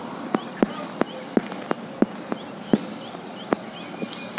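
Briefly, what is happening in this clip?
A series of about a dozen sharp clicks at irregular intervals, with faint short high chirps in the background.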